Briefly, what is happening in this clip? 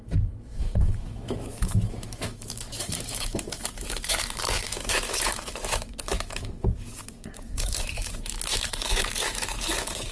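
Foil trading-card pack wrappers being torn open and crumpled by hand, in three main spells of crinkling and tearing.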